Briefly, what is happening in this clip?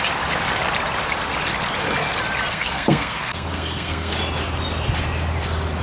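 Outdoor ambience: a steady rustling hiss with small bird chirps.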